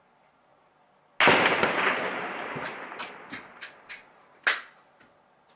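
Gunfire: a loud gunshot about one and a half seconds in that echoes for about two seconds, a few fainter sharp cracks, then a second loud, short shot near the end.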